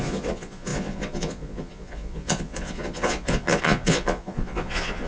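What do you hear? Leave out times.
Irregular small clicks and knocks of a nut being fitted onto a bolt that holds a tube to the side of a polystyrene ice-fishing box, as hands handle the parts.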